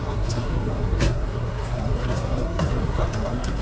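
Airport terminal ambience: a steady low rumble with indistinct background voices and a few scattered clicks.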